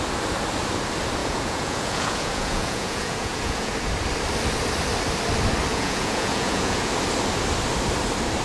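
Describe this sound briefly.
Ocean surf breaking and washing onto a beach.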